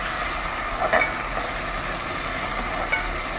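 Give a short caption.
Sliced onions, green chillies and ginger-garlic paste sizzling steadily in hot oil and ghee in a pressure cooker, stirred with a spatula. The spatula scrapes the pan a couple of times. The frying is at the stage of cooking off the paste's raw smell.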